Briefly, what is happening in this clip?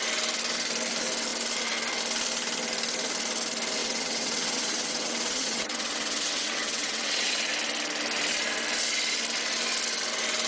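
Power sanding drum spinning on a lathe, wood pressed against the abrasive sleeve: a steady motor hum under a loud, even sanding hiss.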